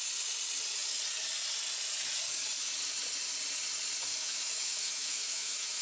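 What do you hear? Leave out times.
Delta single-handle kitchen faucet, freshly rebuilt, running at full flow into a stainless steel sink.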